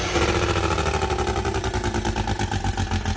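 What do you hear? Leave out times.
Log truck's engine labouring under a full load of logs, revving up and down.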